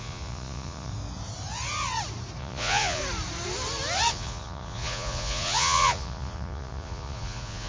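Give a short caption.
A small 3-inch FPV quadcopter on a 3S battery, with 1105 6000KV brushless motors and Gemfan 3025 props, flying acro: its motor-and-prop whine swoops up and down in pitch again and again as the throttle is punched and chopped and it sweeps past.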